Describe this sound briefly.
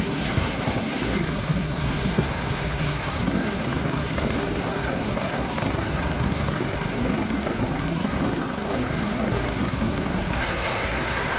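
Coast Guard rescue helicopter hovering close overhead: steady, loud rotor and engine noise.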